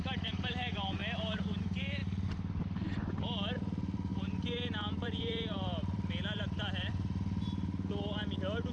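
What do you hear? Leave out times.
Royal Enfield motorcycle engine running steadily at low speed, with people's voices over it.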